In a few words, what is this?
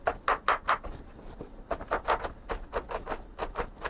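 knife chopping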